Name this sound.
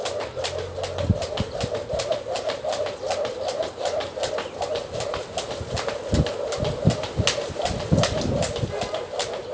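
skipping rope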